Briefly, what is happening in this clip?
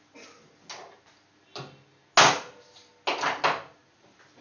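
A stainless-steel Top Sealer TS-200 manual container sealer and hand tools being handled on a wooden table: a string of irregular knocks and clatters.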